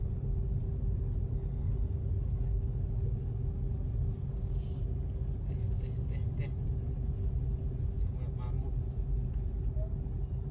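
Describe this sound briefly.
Inside a moving car's cabin: the steady low rumble of engine and road noise, with a constant hum held at one pitch.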